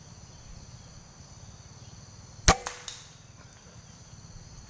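One air rifle shot a little over halfway in: a sharp crack followed at once by a second, softer knock, over steady high insect buzzing.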